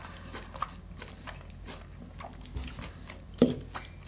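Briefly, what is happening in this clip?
Close-miked chewing of a crunchy pickled-vegetable salad with herring: a steady run of small crunches and wet mouth clicks.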